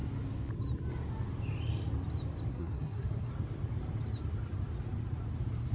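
CC 206 diesel-electric locomotive running with a steady low rumble as it comes closer. Short high chirps sound about every two seconds.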